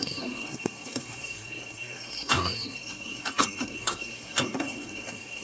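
Light clicks and knocks of a galvanised sheet-metal cover being handled and pressed into place over a washing machine's display circuit board: a handful of scattered taps, the loudest about two and a half seconds in.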